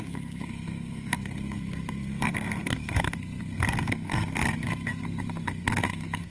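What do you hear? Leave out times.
Motorcycle engine running on the move.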